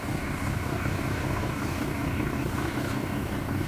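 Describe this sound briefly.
A ship's engine running steadily across the water: a low throbbing drone that holds the same pitch and level throughout.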